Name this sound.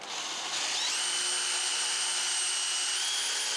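drill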